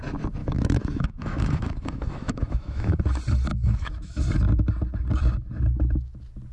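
Wind buffeting the camera's microphone: a loud, gusting low rumble with rough rustle, easing briefly about six seconds in.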